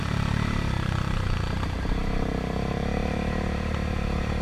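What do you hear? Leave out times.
Dirt bike engine running under way on rough trail. Its pitch rises and falls as the throttle opens and closes.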